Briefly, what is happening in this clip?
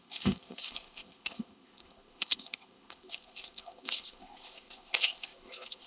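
Scattered small metallic clicks, taps and brief scrapes as a hex key unscrews the pad retention bolt of a Tektro hydraulic disc brake caliper held in the hands.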